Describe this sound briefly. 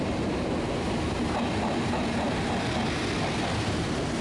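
Freight train of container wagons behind an EF210 electric locomotive rolling past close by.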